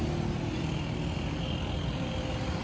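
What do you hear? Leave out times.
Road traffic passing close by: motorcycle and car engines running in a steady rumble.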